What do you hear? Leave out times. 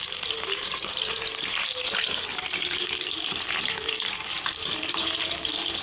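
Breaded chicken pieces frying in hot oil: a steady sizzle with many fine crackling pops.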